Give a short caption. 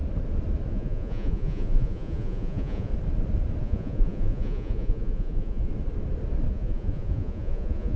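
Wind buffeting the microphone of a selfie-stick action camera on a paraglider in flight: a loud, steady low rumble of airflow.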